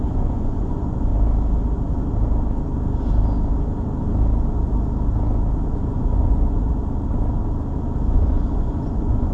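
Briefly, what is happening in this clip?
Steady low rumble inside the cabin of a stationary car with its engine idling.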